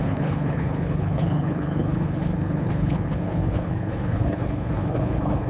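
Chewing of a mouthful of food with small mouth and utensil clicks, over a steady low motor hum.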